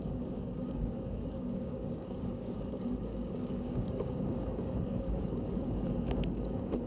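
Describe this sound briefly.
Steady wind rush and road noise on a camera riding on a racing bicycle at speed, with a few faint ticks.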